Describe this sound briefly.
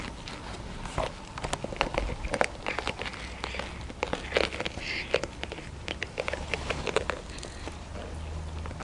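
A pin brush scraping through a cat's fur while the cat bites and claws at the brush.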